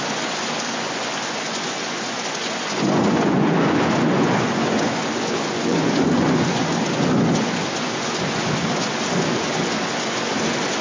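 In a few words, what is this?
thunderstorm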